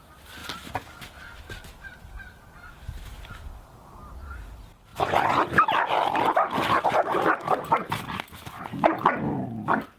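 Dog barking in a loud outburst of about five seconds, starting about halfway through.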